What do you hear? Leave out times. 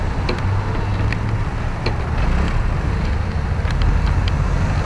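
Vespa GTS scooter's single-cylinder four-stroke engine running at low speed in slow traffic, with wind noise on the microphone and surrounding road traffic.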